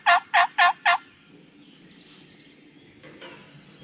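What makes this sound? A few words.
turkey call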